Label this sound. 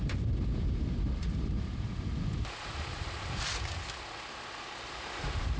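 wind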